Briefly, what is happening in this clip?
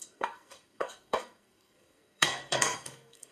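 Serving spoon and pans clinking and scraping as a thick seafood tomato sauce is spooned over spaghetti in a steel pot.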